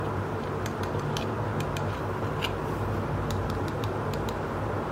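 Light clicks and taps of a small hard-plastic toy piece being handled and turned in the fingers, about a dozen scattered short clicks, over a steady low hum.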